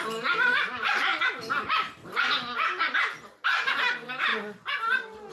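German Shepherd puppies barking and yapping in rough play, a rapid string of short high barks, a couple each second. It is the noise of puppy play-fighting, not real aggression: they're just playing.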